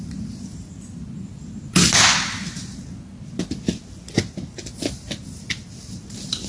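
A bow shot: the string is released with a loud, sharp double crack about two seconds in, fading quickly. Soft, irregular footsteps in dry leaf litter follow.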